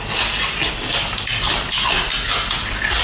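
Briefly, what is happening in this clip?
Close-up chewing of bamboo shoot: many short crunches and wet mouth clicks.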